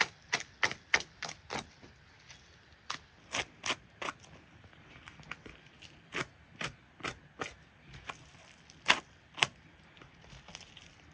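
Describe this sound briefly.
Knife work on a raw bull leg on a wooden board: irregular sharp clicks and taps as the blade cuts through meat and membrane and knocks against the board.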